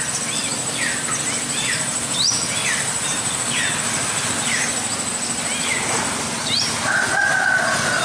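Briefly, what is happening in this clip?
Outdoor ambience: a steady high insect drone with scattered short high chirps.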